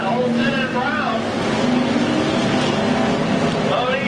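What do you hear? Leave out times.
Several dirt-track SportMod race cars' V8 engines running hard at race speed, the pack's overlapping engine notes rising and falling as the cars accelerate and lift around the oval.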